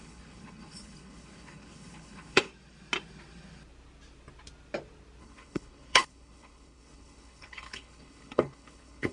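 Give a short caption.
A metal spoon clinking sharply against a glass mixing bowl as seasonings are scooped in and scraped off, several separate clinks, with a run of lighter taps later.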